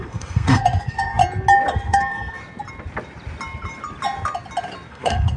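Goats bleating several times, with short bell-like clinks and sharp clacks among them as the herd moves.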